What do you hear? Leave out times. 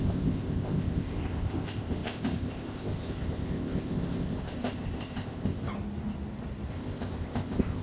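Inside an R46 subway car running between stations: steady rumble of steel wheels on rail with a low hum, a thin high tone, and scattered clicks over the rail joints.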